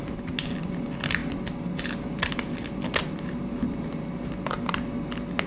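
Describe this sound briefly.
Kitchen shears snipping through the top of a raw lobster tail's shell.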